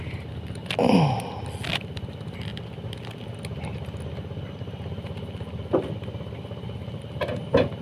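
Fishing boat's engine running at a steady low hum. A short sound falling in pitch comes about a second in, and a few sharp clicks come near the end.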